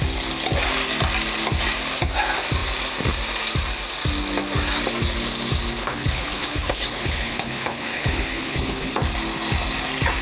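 Beef strips sizzling and frying in a hot wok while a spoon stirs them, with occasional clicks of the spoon against the pan.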